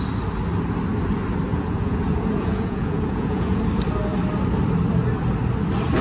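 A steady low rumble of background noise with no ball strikes in it.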